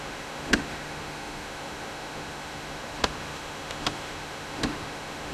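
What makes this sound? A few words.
ice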